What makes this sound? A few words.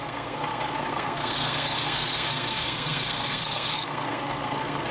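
disc sander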